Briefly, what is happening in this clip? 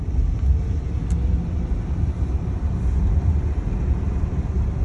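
Steady low rumble of tyre and road noise inside the cabin of a Rivian electric truck driving on a dirt track.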